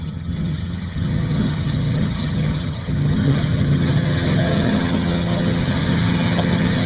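Four-wheeler ATV engine working through a mud hole: low, uneven revs at first, then revving up about two and a half seconds in and held high while the tires churn mud. The revs fall away near the end as the quad bogs down and gets stuck.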